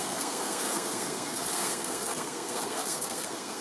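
Plastic packaging rustling and crinkling as it is handled, a steady low rustle.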